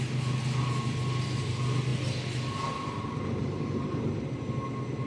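CNC knife grinder running, its grinding head travelling along the bed with a steady low machine hum and a fainter whine that comes and goes.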